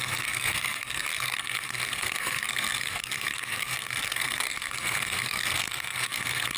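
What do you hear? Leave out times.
Steady rush of wind, rain and tyre spray from a car driving at highway speed on a rain-soaked road, heard from its hood, with a low steady engine hum underneath.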